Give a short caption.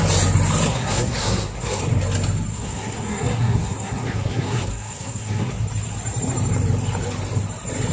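Six-wheel diesel dump trucks running on a dirt road, a steady low engine drone that swells and eases as they move.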